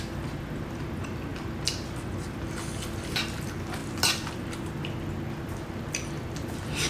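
Eating saucy jjajangmyeon noodles: about six short wet smacks and clicks from chewing and from metal chopsticks working the noodles in the bowl, the sharpest about three and a half seconds in, over a faint steady hum.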